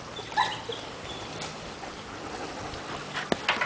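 Dogs playing on dirt: a few faint, short high-pitched yips and whines, with a couple of sharp clicks near the end.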